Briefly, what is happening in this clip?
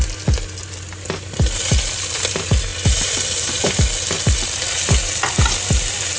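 Chopped vegetables sizzling as they drop into hot oil in an aluminium pressure cooker and are stirred with a ladle.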